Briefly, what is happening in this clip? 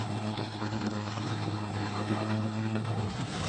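Boat engines running at speed on open water, a steady drone mixed with rushing wind and water.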